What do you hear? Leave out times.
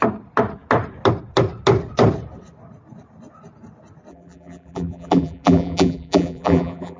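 Hammer driving nails into wooden roof battens.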